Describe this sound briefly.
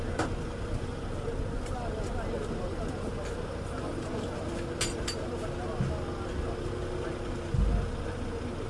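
A vehicle engine idling with a steady hum, under background voices and scattered clicks and knocks.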